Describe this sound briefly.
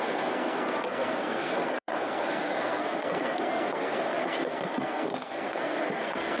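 Steady outdoor background noise with no engine running.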